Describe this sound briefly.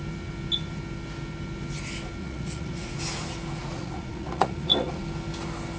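Summit X-ray control panel keys beeping as they are pressed: a quick run of about a dozen short high beeps.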